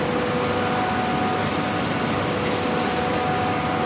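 Steady drone of an air-cooled chiller's fans running, with a couple of faint steady hum tones, and one light click a little past halfway.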